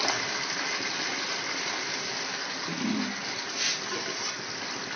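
Water poured from a plastic jug into a hot pan of rice that has been fried in oil and butter, hissing and sizzling as it hits, the sizzle easing slowly; this is the cooking water going in after the rice has been fried. A brief clink about four seconds in.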